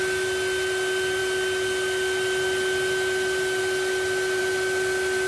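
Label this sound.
vacuum cleaner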